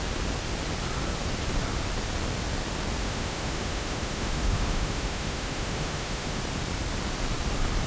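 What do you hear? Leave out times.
Steady, even hiss of recording noise with no other sound.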